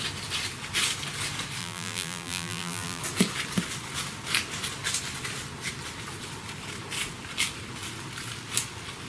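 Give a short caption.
Whitetail deer walking through dry fallen leaves: faint, irregular crunching and rustling of hooves in the leaf litter.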